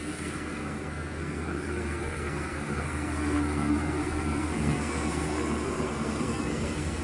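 Car on the move: a steady engine hum and road noise, slowly growing louder.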